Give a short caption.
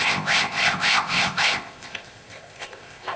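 Hand hacksaw cutting aluminum angle.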